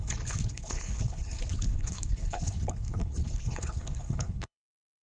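Wind buffeting a boat-mounted camera's microphone in a gusty low rumble, with small knocks and water splashing against the boat. It cuts off suddenly near the end.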